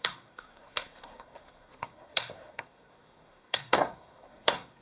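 Plastic clips of a netbook's display bezel snapping loose as the bezel is pried off by hand: about six sharp clicks and snaps, spaced irregularly, the loudest around the middle and near the end.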